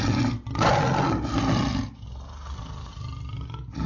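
Tiger roaring: a short loud burst, then a longer one lasting about a second and a half, followed by a quieter low rumble before the roaring picks up again near the end.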